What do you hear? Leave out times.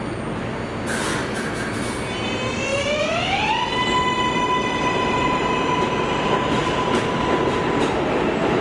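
R143 subway train departing. It opens with a short two-note door chime and two sharp knocks from the doors shutting.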